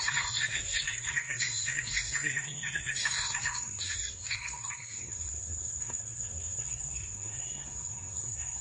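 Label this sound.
birds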